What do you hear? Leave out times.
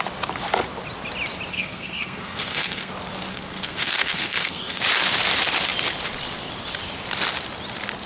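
A knife cutting slices from a dense rye bread loaf on a wooden board: intermittent short rasping strokes.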